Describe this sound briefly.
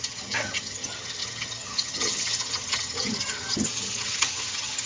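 Chopped onions frying in hot oil in a metal kadhai.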